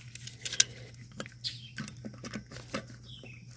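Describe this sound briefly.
Pliers working a steel cotter pin through a riding mower's front axle and washer: scattered sharp metal clicks and scrapes.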